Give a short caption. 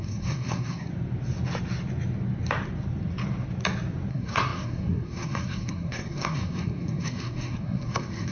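Kitchen knife dicing a tomato on a plastic cutting board: irregular taps of the blade on the board.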